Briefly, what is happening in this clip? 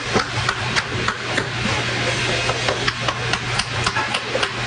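Hammer tapping small nails into a stacked leather heel on an upturned work boot.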